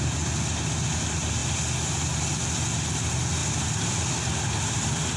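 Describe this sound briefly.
Kartar 4000 combine harvester running steadily while cutting wheat: an even, low engine drone with a steady hiss of the working machinery above it.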